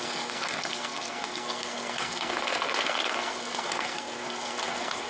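Electric hand mixer running steadily, its beaters churning stiff chocolate buttercream that has just been loosened with a little milk. Occasional light clicks come from the beaters knocking the glass bowl.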